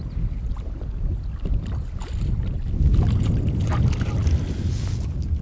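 Wind buffeting the microphone in a steady low rumble that grows louder about two and a half seconds in, with small waves washing against the side of a boat.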